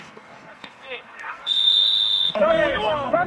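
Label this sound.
whistle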